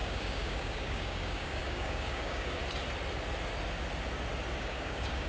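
Loud, steady din of a ship's engine-room machinery, a dense rumble with a strong low end, with a couple of faint clicks past the middle.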